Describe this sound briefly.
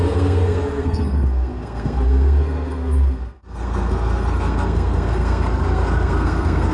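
Centurion BARV's Rolls-Royce Meteor V12 petrol engine running after a fresh start.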